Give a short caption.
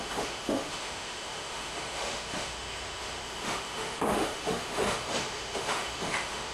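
Gloved hands handling and smoothing dry fiberglass tape along the hull seam of a wooden boat.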